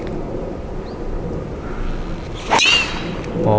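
Golf driver striking a ball off the tee: a single sharp crack about two and a half seconds in, with a short high whistle falling away right after. It is a cleanly struck drive, called "perfect".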